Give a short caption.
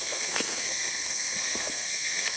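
Steady, high-pitched buzzing chorus of tropical forest insects, holding level throughout, with scattered crunches and snaps of footsteps on dry leaf litter.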